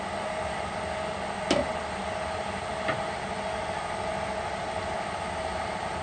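Steady electric appliance hum with a constant whine. A single sharp knock about one and a half seconds in, as a spatula is set down in a non-stick wok, and a lighter tap a little later.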